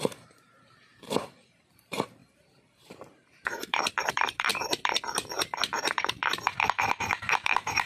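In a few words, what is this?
mortar and pestle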